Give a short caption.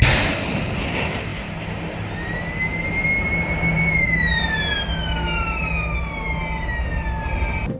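Evolved Sea Sparrow Missile launch from a shipboard box launcher.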